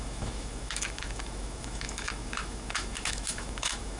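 Sharp, light clicks and rattles of an extension tube and kit lens being fitted and twisted onto a Sony E-mount camera body, about eight clicks spread over the second half.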